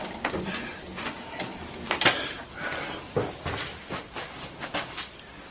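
Scattered light clicks and knocks of hand tools and metal parts being handled and set down at a workbench, with no steady machine sound.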